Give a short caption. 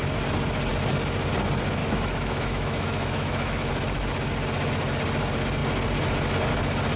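Semi truck's diesel engine running steadily under way, a continuous low drone with road noise.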